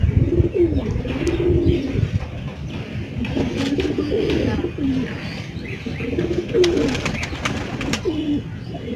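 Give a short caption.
A flock of domestic pigeons cooing over and over.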